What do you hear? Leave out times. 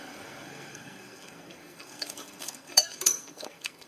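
Metal cutlery clinking and scraping against a ceramic bowl in a string of scattered sharp clicks, with chewing.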